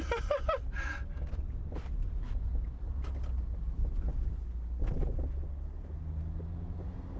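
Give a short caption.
Hyundai Veracruz driving, heard from inside the cabin: a steady low road and drivetrain rumble.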